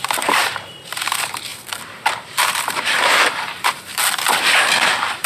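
Hands crushing dusty charcoal balls into powder: irregular crunching and crackling, with gritty crumbs and powder sifting down through the fingers. The crunching grows denser and louder about halfway through.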